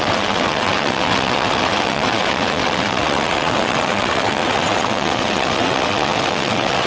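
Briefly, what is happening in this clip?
Steady rushing of water pouring through a spillway into a pool, an even noise that does not change.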